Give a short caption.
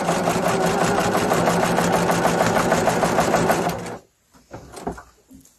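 Sewing machine stitching a diagonal seam across two overlapping cotton binding strips.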